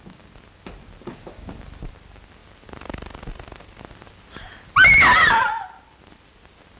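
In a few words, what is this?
scream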